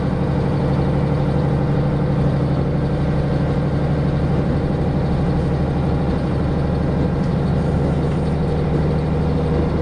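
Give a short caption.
Diesel railcar heard from inside the car, its engine running under power with a steady drone over the rumble of wheels on the rails.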